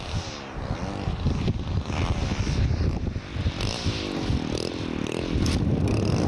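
Small DLE petrol engine of a large-scale RC warbird model running at low throttle on its landing approach, its pitch sliding down and back up several times as it passes, with wind buffeting the microphone.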